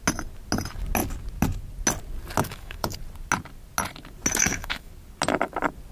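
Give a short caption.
Pieces of glassy copper slag clinking and chinking against each other in quick, irregular knocks.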